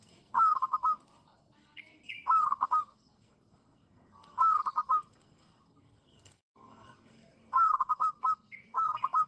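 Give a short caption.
Zebra dove (perkutut) decoy bird cooing.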